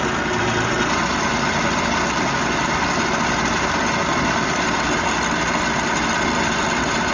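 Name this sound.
drilling machine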